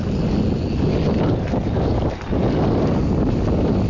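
Maxxis mountain-bike tyres rolling fast over a dirt and dry-leaf forest trail, under heavy wind buffeting on the camera microphone from the riding speed. The noise is steady, dipping briefly a little past halfway.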